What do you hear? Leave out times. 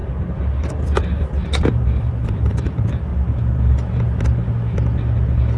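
Light clicks, taps and scrapes of small tools and parts being handled on a circuit board during soldering, over a steady low hum.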